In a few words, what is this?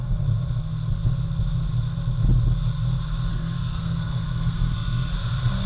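car engine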